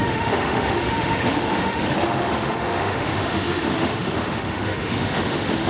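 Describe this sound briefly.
Trenitalia ETR 425 Jazz (Alstom Coradia Meridian) electric multiple unit pulling into the platform: a steady rumble of wheels on rails with some clickety-clack.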